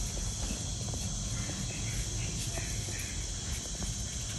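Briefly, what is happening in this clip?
Outdoor ambience with a steady high-pitched insect drone, faint throughout, and a few soft clicks here and there.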